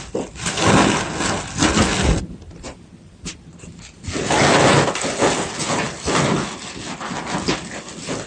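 Woven plastic flour sack rustling and crinkling as flour is scooped out of it with a small metal bowl and tipped into a large metal basin. There are two spells of rustling, about half a second in and again about four and a half seconds in, with a few light knocks and scrapes between them.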